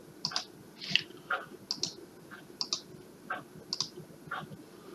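Computer mouse button clicking: about a dozen faint, short clicks spread over a few seconds, many in quick pairs.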